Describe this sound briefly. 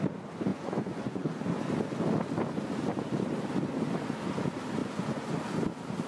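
Road and wind noise of a moving vehicle, recorded from inside it: a steady rumble and rush that swells louder several times.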